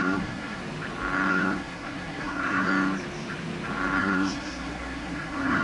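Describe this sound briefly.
Frog croaking.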